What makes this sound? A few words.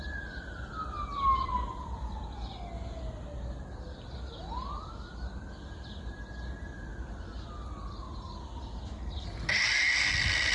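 angle grinder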